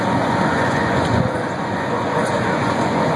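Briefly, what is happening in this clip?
Fire truck's diesel engine running steadily, with a steady whine over it.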